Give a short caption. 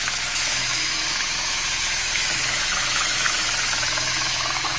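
Electric hand mixer running, its twin beaters whisking cocoa cake batter in a glass bowl.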